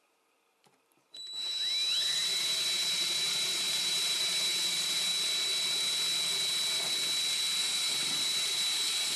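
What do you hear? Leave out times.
Electric drill boring new bridge-pin holes through a guitar's spruce top.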